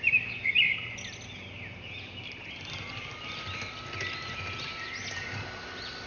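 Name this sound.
bird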